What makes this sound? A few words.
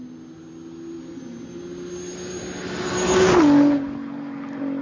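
car engine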